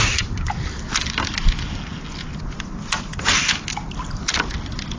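Scattered sharp clicks and ticks from a baitcasting reel being handled after a backlash, the line overrunning and tangling on the spool, over a faint wash of water against a kayak.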